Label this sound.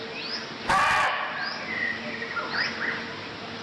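muntjac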